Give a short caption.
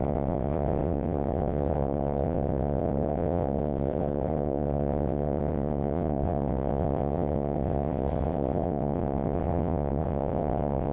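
Nilgiri Mountain Railway train running: a steady rumble with a whining tone that wavers up and down.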